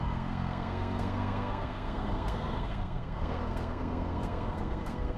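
Ducati Scrambler 803's air-cooled two-valve L-twin engine running under way through a Termignoni exhaust. Its pitch drops briefly about two and a half seconds in, then rises again.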